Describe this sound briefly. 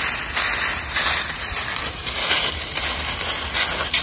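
Dry fallen leaves crackling and rustling as a calico cat paws and shifts about in a deep pile of them.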